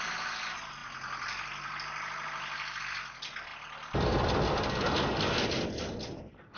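Tractor engine running steadily while a bale handler works round silage bales. About three and a half seconds in it cuts abruptly to a much louder rumble and rattle of a tractor towing an empty flatbed trailer along a road.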